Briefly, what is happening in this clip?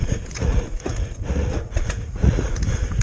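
Mountain bike descending a dirt forest trail at speed: tyre noise on the dirt with a continual uneven clatter and knocking from the bike over bumps and roots.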